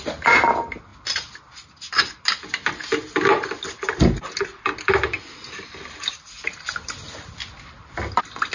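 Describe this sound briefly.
Hands servicing an oil burner's fuel pump: a rag wiping, small metal parts clicking and scraping, and fuel oil trickling and dripping into a catch cup with the pump cover off.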